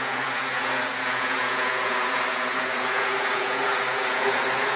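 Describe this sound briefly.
XAircraft 450 Pro quadcopter's four electric motors and propellers whirring steadily, the pitch wavering as it hovers on its first flight.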